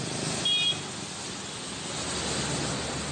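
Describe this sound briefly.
Motor vehicles driving through deep floodwater: a truck's engine rumbles steadily over the noise of splashing and rushing water.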